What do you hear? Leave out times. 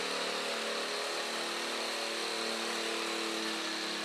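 Stock garden tractor engine running hard and steady under load as it drags a stoneboat pulling sled across a dirt track.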